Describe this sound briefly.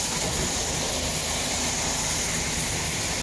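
Rain falling, a steady hiss with spattering onto the ground and into puddles and muddy water, in several clips joined by abrupt cuts.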